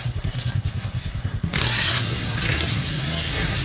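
Side-by-side engine idling with an even, rapid pulsing. A little under two seconds in, it gives way to a steady engine drone with rushing noise from a side-by-side driving along a muddy trail.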